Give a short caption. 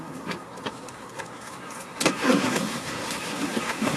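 Dogs splashing and wading in a water-filled plastic kiddie pool.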